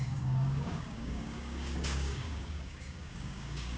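Felt-tip marker strokes on a whiteboard as ovals are drawn, a few short scratchy swipes, the longest about two seconds in. Under them runs a steady low engine-like rumble that shifts in pitch now and then.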